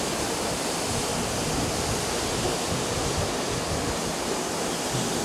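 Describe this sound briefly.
A Nankai commuter electric train running along the platform, a steady, even noise of wheels on rails without separate clicks.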